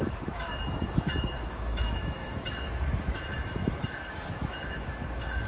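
Low rumble of distant BNSF diesel locomotives, with wind buffeting the microphone. Over it, a grade-crossing bell rings about twice a second.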